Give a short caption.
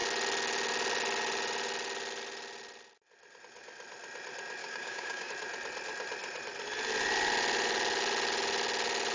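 Electric Singer 99K sewing machine running steadily at speed, stitching through heavy fabric.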